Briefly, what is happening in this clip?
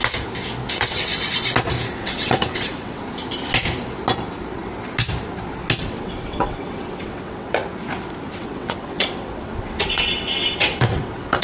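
Heavy butcher's cleaver chopping goat meat on a wooden tree-trunk block.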